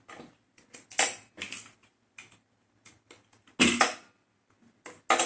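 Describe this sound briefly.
A slug mold being handled and worked.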